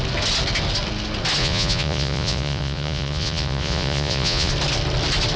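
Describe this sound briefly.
Rally car's engine running loud under way, heard from inside the cabin, with loose gravel crackling and rattling against the underbody and wheel arches.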